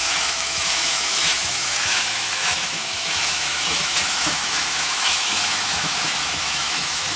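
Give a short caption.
Ground beef sizzling as it fries in a hot pot with onion and garlic. A silicone spatula stirs and breaks up the meat throughout.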